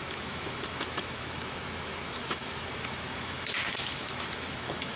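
Light clicks and taps of hands working the float-bowl drain screw at the bottom of a youth ATV carburetor, with a quick cluster of sharper clicks a little before four seconds in.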